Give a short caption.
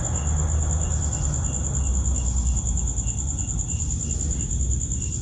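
Crickets chirping steadily.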